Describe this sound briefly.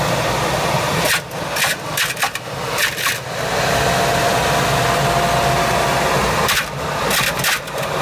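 Homemade apple grinder built from a repurposed commercial vacuum-fan blower, running with a steady whine while its blades smash hand-fed apples into cider mash.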